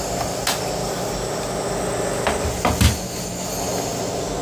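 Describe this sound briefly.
Light clicks and knocks from the metal chassis and front panel of a homemade one-transistor regenerative radio being handled and fitted together.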